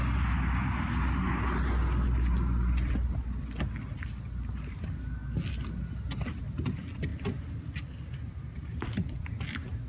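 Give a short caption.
A road vehicle passes nearby.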